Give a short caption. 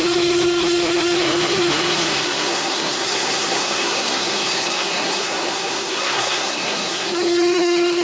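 Kärcher Puzzi 10/1 spray extractor's suction motor running steadily: a constant whine over the hiss of air being drawn through the nozzle.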